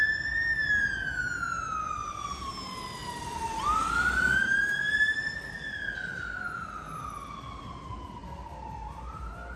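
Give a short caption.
Emergency vehicle siren in city traffic.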